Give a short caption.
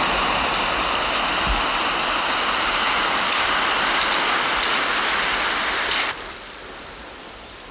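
Sea surf washing on the shore.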